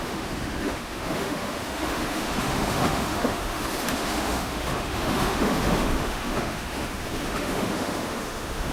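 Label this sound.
ocean waves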